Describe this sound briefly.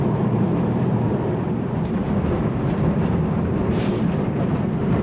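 Lisbon tram running along its street track, heard from the driver's cab: a steady rumble of motor and wheels on rail, with a few sharp clacks.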